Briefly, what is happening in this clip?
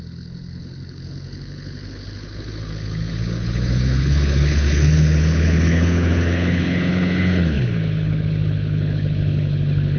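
Growler M1161 military vehicle driving past.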